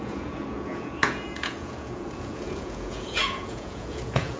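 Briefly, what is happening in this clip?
A large aluminium cooking pot knocking and clanking as it is handled and set down on an induction cooktop: a few separate sharp knocks.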